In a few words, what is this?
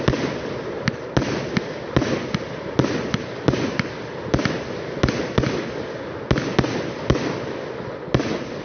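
fireworks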